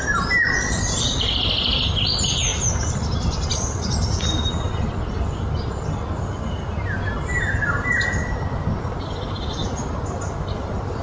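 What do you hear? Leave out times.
Outdoor birdsong: several birds chirping and calling over a low steady background hum.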